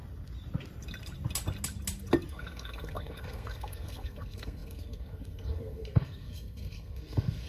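Hot water poured in a slow, thin stream from a kettle onto coffee grounds in a paper-filtered pour-over dripper, with faint trickling and dripping. A few light ticks are scattered through it.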